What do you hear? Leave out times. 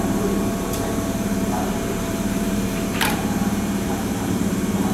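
Keihan 5000-series electric train standing at the platform with its onboard equipment humming steadily.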